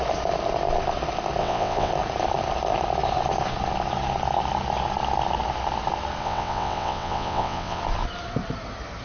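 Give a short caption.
Hot water running from a samovar's tap into a glass teapot, the stream's pitch rising steadily as the pot fills.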